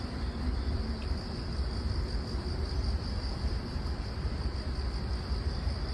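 Insects droning in one steady, unbroken high-pitched chorus over a low background rumble.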